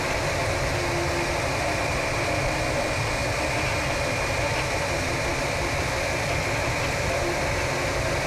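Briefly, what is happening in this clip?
EmBlaser diode-laser engraver running while it rasters an engraving: a steady whirring hiss from the machine, with faint short humming tones coming and going as the laser head moves back and forth.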